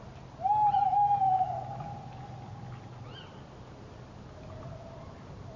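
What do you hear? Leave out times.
Tawny owl hooting.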